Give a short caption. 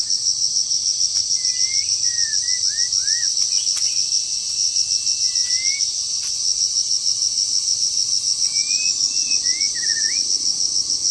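A loud, steady, high-pitched insect chorus shrilling in a fast pulse.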